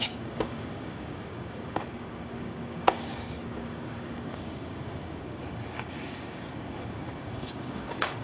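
Kitchen knife cutting a raw chicken breast on a wooden chopping board: a few sharp knocks of the blade on the board, the loudest a little past two and a half seconds in. A faint low steady hum runs under the first half and stops about halfway.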